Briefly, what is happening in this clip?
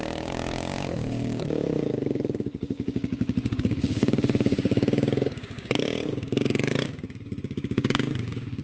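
Dirt bike engine running under way, its note rising and falling as the rider opens and closes the throttle.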